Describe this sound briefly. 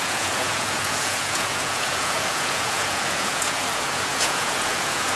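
Heavy rain pouring down steadily, a dense even hiss of rain falling on a swimming pool and the wet paving around it, with a few sharper drip ticks.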